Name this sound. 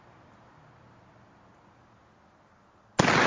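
rifle shot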